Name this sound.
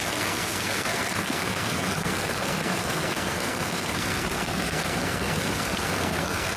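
stream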